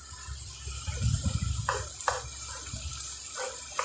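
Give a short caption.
A cooking spoon stirring instant noodles and carrots in a metal pan, with scattered light knocks and scrapes against the pan over a faint wet simmer.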